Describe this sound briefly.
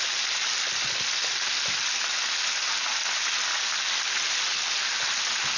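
Chicken karaage deep-frying in a pan of oil.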